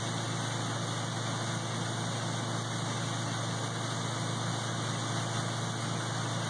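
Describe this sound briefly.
International tractor running steadily, driving a PTO grinder-mixer grinding feed: one even, unbroken mechanical drone.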